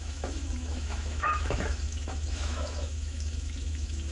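A few faint shuffles and soft clicks of sneakers and loaded barbell plates as a lifter steps back from a squat rack with the bar on his back, over a steady low hum.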